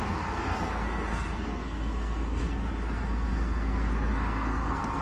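Road traffic: cars, among them a taxi, driving past on a paved road. Their tyre and engine noise swells and fades twice over a steady low rumble.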